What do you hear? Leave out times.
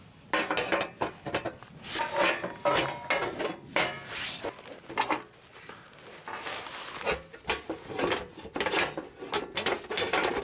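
Thin black steel plates of an IN&CAMPING folding camping fire pit clanking, clicking and scraping against each other as the grate is set on the stand and the side panels are slotted together, in quick irregular knocks.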